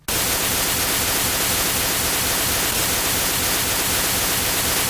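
Steady, loud hiss of static that cuts in abruptly just after the start and cuts off suddenly about five seconds later.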